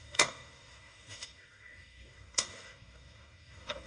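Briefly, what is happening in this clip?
A few sharp metallic clicks and knocks as a ratchet with a hex bit is fitted to and worked on the ABS sensor bolt at the front hub carrier.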